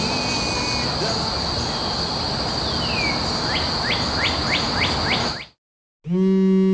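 City ambience: an even hiss with a steady high drone, and a bird giving a falling whistle and then a quick run of short falling chirps, about four a second. After a moment of silence, a mobile phone starts buzzing on vibrate in a long low pulse.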